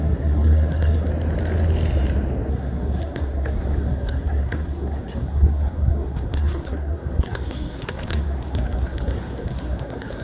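Wind rumbling on the microphone at the water's edge, with scattered light clicks and ticks, the sharpest about five seconds in, and a few faint bird chirps.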